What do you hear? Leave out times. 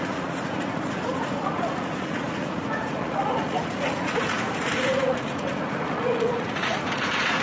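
Railway station platform ambience.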